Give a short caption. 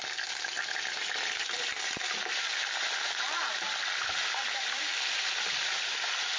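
Raw chicken pieces sizzling in hot oil and ghee with fried onions, stirred with a wooden spoon.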